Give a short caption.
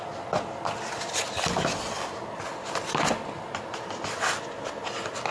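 Makeup items being handled and lifted out of a moulded plastic tray: scattered light clicks, taps and plastic rattles.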